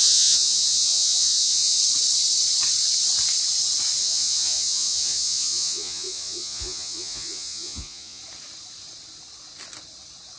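A steady, high-pitched hiss that drops in level in steps and fades out about eight seconds in, followed by a couple of faint clicks near the end.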